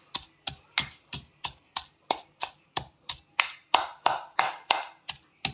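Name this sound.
mortar and pestle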